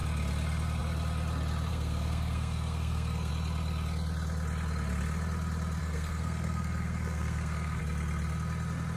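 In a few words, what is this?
bulldozer engine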